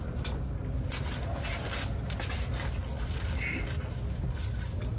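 Scattered light clicks and taps of tools and brake parts being handled, over a steady low rumble.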